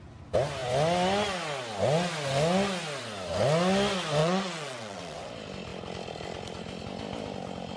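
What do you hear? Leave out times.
Gasoline chainsaw being revved over and over.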